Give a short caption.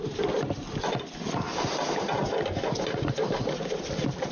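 Metal clinking, scraping and rattling of hand tools and fittings, with many small irregular knocks, as the steam boiler's controls are disconnected and taken off.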